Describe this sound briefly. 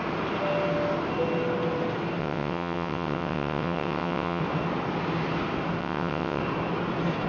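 Jet airliner engines running, a steady, even rush of engine noise with a low hum beneath it.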